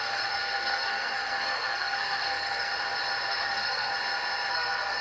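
HO scale model diesel locomotives running slowly under power, giving a steady whirring hum with a few constant tones.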